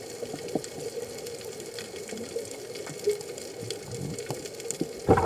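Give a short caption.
Scuba diver's regulator breathing underwater: a short hiss with each inhale and a gurgling rush of exhaled bubbles, with long gaps between breaths, over a steady hum.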